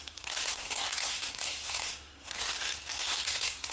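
Thin plastic bags of resin diamond-painting drills crinkling as they are handled, with the tiny drills rattling and shifting inside, in two bouts with a short lull between.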